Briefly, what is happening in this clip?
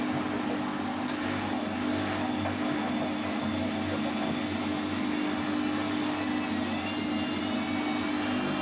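Bosch Exxcel WFO2464 front-loading washing machine running at the drain after the wash: a steady hum with a higher motor whine that wavers up and down in pitch.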